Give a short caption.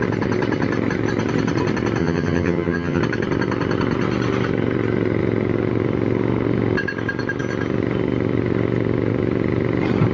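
Excavator's diesel engine running steadily as the machine works.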